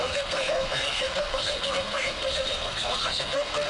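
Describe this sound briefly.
Speech from an AM radio newscast recorded off the air: a voice sounding thin and hissy, under steady static.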